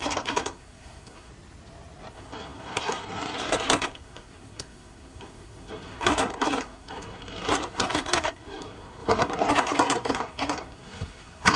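Small stepper motor working a lever in repeated bursts of rapid clicking, each about a second long, each click one step of the motor driven by an electrical pulse.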